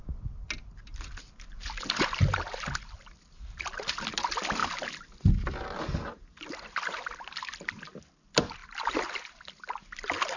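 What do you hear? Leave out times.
Handling noise in a fishing kayak: irregular bumps, rustles and several sharp knocks as gear and a landing net are moved about and knocked against the hull.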